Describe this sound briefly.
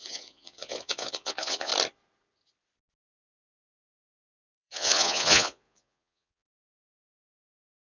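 A deck of Theory11 Red Monarchs playing cards dribbled from one hand into the other.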